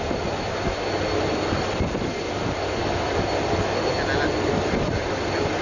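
Steady low rumble of a ship's engines at sea, even and unbroken.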